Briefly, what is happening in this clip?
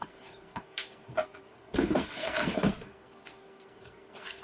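Cardboard boxes being handled and set down on a table: scattered taps and clicks.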